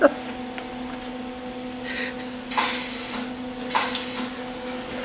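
Welder laying three short bursts of welds into a sheet-steel car inner fender panel, each a hissing burst under a second long, about two, three and four seconds in, over a steady low hum.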